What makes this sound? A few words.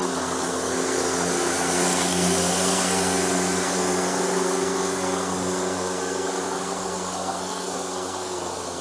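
vacuum cleaner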